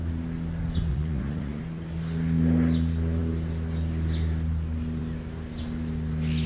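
A steady low engine hum that swells a little about two and a half seconds in, with short high bird chirps scattered over it.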